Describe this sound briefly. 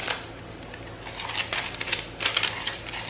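Paper and cardboard rustling and crinkling as a card is handled and a small cardboard gift box is opened and its paper lining unfolded, with scattered light clicks and taps.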